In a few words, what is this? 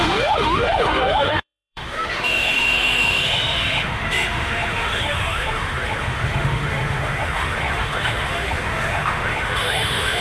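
siren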